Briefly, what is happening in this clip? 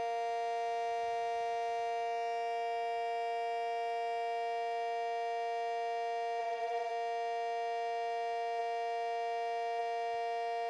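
Miniature electromechanical siren winding up.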